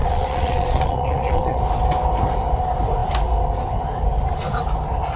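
Cabin noise inside a CRH high-speed train car: a steady low rumble with a constant hum and scattered light knocks and clicks. One of the hum tones stops a little past halfway through.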